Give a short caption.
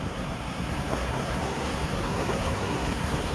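A vehicle passing slowly on a wet, snowy street.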